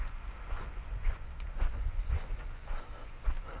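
Footsteps on dry sandy ground as someone walks, faint and irregular, over a steady low rumble.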